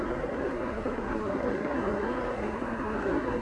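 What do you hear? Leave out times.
Jeweller's soldering torch burning with a steady hiss, heating a bezel cup and earring post to flow the solder.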